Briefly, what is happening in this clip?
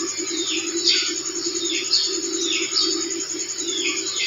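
Birds chirping again and again, short calls that fall in pitch, over a steady low hum.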